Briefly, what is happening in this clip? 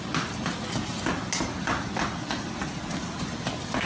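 Ground beef frying in bacon grease in a skillet: a steady low sizzle with irregular sharp crackling pops.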